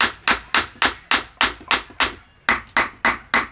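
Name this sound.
hammer and chisel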